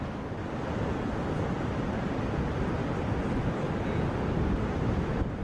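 Steady wash of ocean surf breaking, with wind buffeting the microphone in an irregular low rumble.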